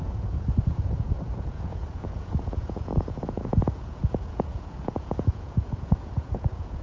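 Wind buffeting the phone's microphone on a moving ship: an irregular low rumble with many soft, uneven thumps.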